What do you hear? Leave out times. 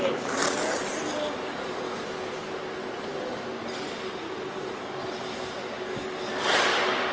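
Ambience of a large indoor ice arena: a steady hum and faint, indistinct voices.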